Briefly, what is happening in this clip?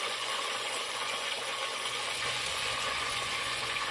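Breaded chicken pieces deep-frying in oil set to a moderate 325 °F in a CoolDaddy electric deep fryer: a steady sizzle of gentle bubbling, not roaring. A faint low hum runs underneath.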